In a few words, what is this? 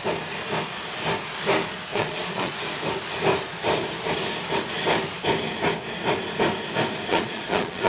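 steam locomotive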